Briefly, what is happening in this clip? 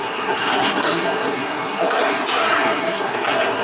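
Sumitomo SH125 hydraulic excavator's diesel engine running steadily while its bucket dumps excavated soil and rubble into a dump truck's steel bed.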